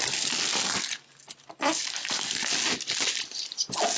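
Plastic shrink wrap crinkling and tearing as it is pulled off a cardboard box, in irregular bursts with a brief lull about a second in.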